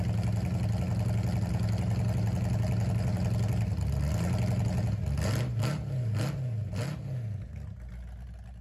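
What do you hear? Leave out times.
Car engine running with a low, steady rumble and revved several times, the pitch rising and falling with each rev.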